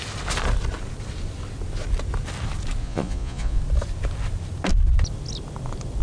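A folding camp chair being assembled and set up: fabric rustling and a few sharp clicks and knocks from its poles, the loudest knock about four and a half seconds in. A low wind rumble on the microphone runs underneath.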